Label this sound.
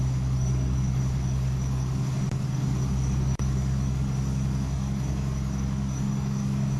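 truck engine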